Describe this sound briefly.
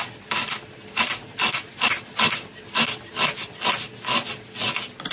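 Kitchen knife chopping a peeled onion on a hard cutting board: a run of sharp taps as the blade strikes the board, dicing it finely.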